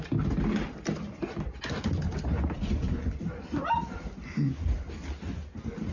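Miniature dachshund vocalizing during rough play with a hand, with a brief rising whine about three and a half seconds in. Rustling and knocks from hands and a handheld phone run throughout.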